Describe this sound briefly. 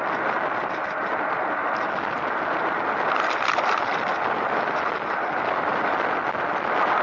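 Steady rushing wind and road noise on the microphone while riding a recumbent bike.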